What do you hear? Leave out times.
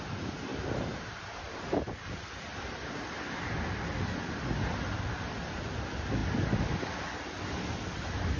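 Typhoon wind and heavy rain.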